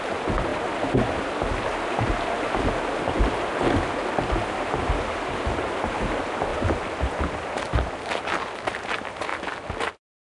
001 - Footsteps Over Wooden Bridge
Bridge, Foley, Walking, Field-Recording, Footsteps, Wooden